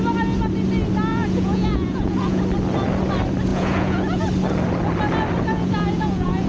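Steady drone of the motorboat engine towing a banana boat at speed, with water rushing in the wake and wind on the microphone.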